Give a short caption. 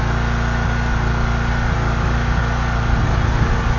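A pressure washer's small engine running steadily.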